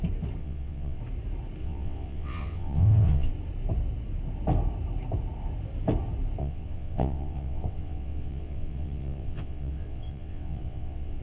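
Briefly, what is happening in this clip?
Passenger train running at speed, a steady low rumble of wheels on rails heard from inside the carriage.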